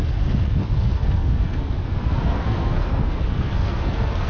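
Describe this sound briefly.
Strong wind buffeting the microphone with a heavy, steady low rumble, and choppy waves slapping against the kayak's hull.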